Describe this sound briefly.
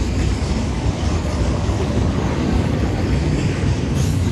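A freight train's cars rolling past close by: covered hoppers, boxcars and double-stack container cars. Their steel wheels rumble and clatter steadily on the rails.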